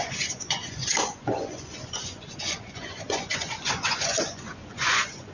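Cardstock box and a packet of paper tissues being handled: faint, scattered rustles and scrapes of card and paper as the box is opened and the packet slid in and out.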